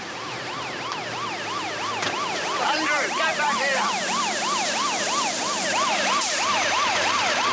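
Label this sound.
siren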